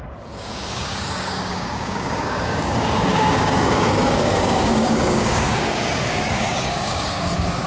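A semi truck passing close on the highway: tyre and engine noise swells to a peak about three and a half seconds in, then slowly fades.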